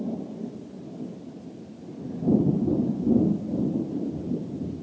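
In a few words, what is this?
thunder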